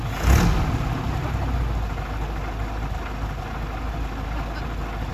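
Vintage car engines idling with a steady low rumble. A short, loud burst of sound comes about half a second in and fades over about a second.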